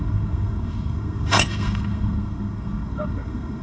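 Golf driver striking the ball off the tee: one sharp hit about one and a half seconds in.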